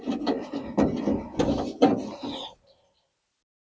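A hand working grease into a car door's window track: rubbing and scraping against the door's inner metal, with a few sharp knocks, stopping about three seconds in.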